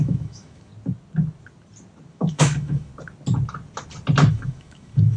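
A series of sharp knocks and low thuds, about two a second in the second half, after a quieter stretch.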